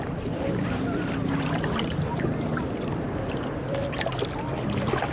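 Small waves lapping and trickling against the shoreline rocks, with scattered small splashes. Under it runs a low steady hum that weakens through the middle and comes back about three and a half seconds in.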